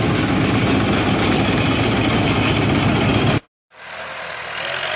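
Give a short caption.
Massey Ferguson farm tractor engines running across several clips joined by abrupt cuts.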